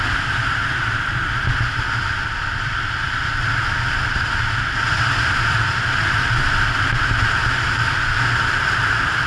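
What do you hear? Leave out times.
Rushing wind buffeting the camera microphone on a road bicycle descending at speed, a steady low rumble with a few brief louder gusts.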